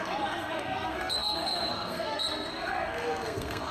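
Short, shrill referee's whistle blasts, three quick ones about a second in and another a moment later, stopping the wrestling action, over steady spectator chatter.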